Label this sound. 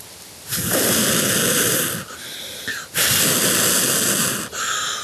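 blowing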